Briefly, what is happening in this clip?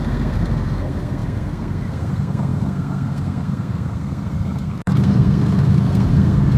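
Snowplow truck's engine running steadily, heard from inside the cab while driving, a low even drone.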